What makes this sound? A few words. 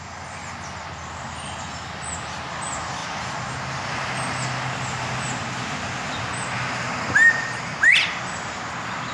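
quail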